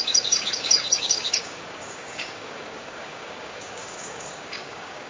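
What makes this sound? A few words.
bird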